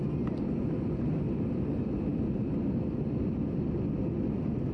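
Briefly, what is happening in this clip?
Steady cabin noise inside an Airbus A320 airliner in flight: a dense, even low rumble of the engines and air rushing past the fuselage.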